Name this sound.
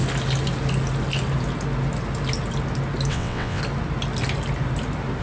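pouring water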